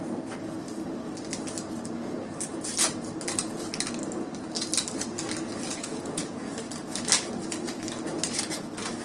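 Wax paper wrapper of a 1988 Fleer baseball card pack being torn open and crinkled by hand: a run of sharp, irregular crackles, loudest about three seconds in and again just after seven seconds.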